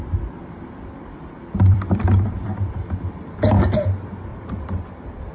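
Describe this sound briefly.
Plastic bucket knocking and rumbling on a hard floor as a kitten scrambles inside and rolls it over.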